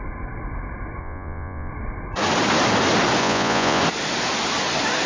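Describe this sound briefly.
Waterfalls: a steady rush of falling water, changing abruptly in loudness and tone at several cuts between clips.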